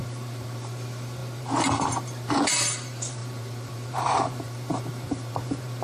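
A pie dish knocking and scraping on a countertop as it is shifted about, three short clatters with the second the loudest, followed by a few light taps as fingers press oily pie-crust dough against the dish.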